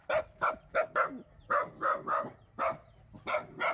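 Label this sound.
dog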